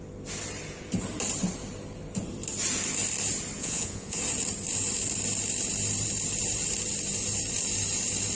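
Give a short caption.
MIG welding arc on a steel pipe fitting: a few short sputtering starts.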